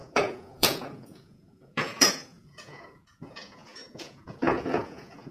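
A large metal frying pan of oil being set on the stove and shifted into place, giving several sharp metal clanks and knocks with brief ringing, then scraping. The oil is being put on to heat for deep-frying.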